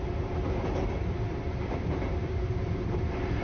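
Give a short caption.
Sotetsu 9000 series electric train running between stations, heard from inside the car.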